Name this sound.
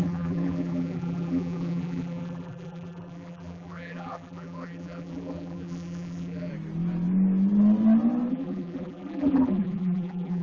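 car engine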